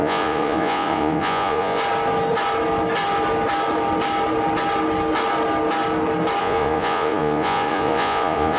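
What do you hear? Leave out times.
Church tower bells rung in a fast repique.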